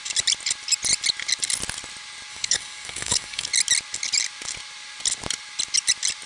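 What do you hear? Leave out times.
Scissors snipping card and paper, with rustling and light clicks of a ruler and a steel bracket being handled on a workbench.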